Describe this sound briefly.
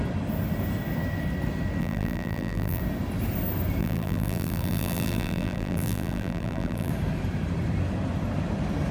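Freight cars rolling past on a curve.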